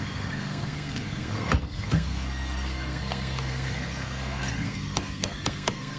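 A machine running with a steady low hum. There are two sharp knocks a little over a second in and a run of short clicks near the end.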